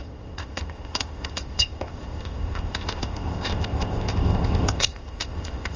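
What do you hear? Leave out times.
Wrench working the bolt of a diesel truck's fan-belt tensioner adjusting rod.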